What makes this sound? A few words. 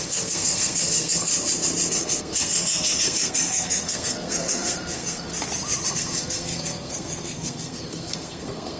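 insect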